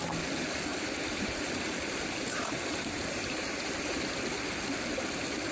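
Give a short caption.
Steady rush of a nearby stream, with a few light clicks and taps scattered through it.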